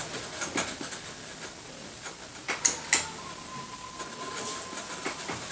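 A quiet room with faint scattered ticks. About three seconds in come two sharp clicks in quick succession as the ceiling fan's light kit is switched on, followed by a faint steady high tone for about two seconds.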